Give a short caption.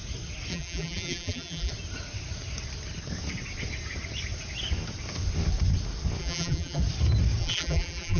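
Steady high-pitched drone of insects such as cicadas or crickets, with a few faint chirps.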